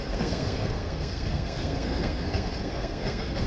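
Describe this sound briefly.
SS9 electric locomotive hauling 25Z passenger coaches passing close by.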